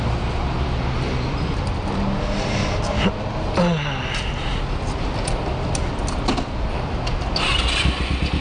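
Kawasaki Ninja 250 motorcycle engine idling steadily, with a few short knocks of handling near the bike in the middle, and a quick, even pulsing in the engine sound near the end.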